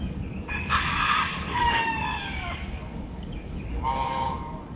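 Birds calling: a long pitched call that falls in pitch toward its end, about a second in, then a shorter call about four seconds in.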